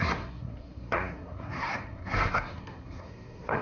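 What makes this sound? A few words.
hand plane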